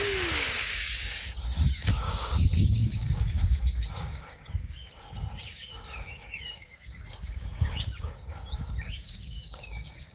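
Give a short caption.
Small birds chirping now and then over a low wind rumble.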